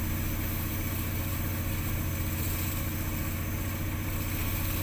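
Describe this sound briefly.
Fishing boat's engine running steadily under way: a constant low drone heard in the wheelhouse.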